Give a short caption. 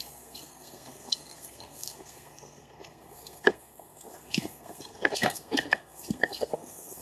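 RadRover fat-tyre e-bike rolling over a rough grass track: scattered crunching clicks and rattles from the tyres and frame as it bumps through the grass.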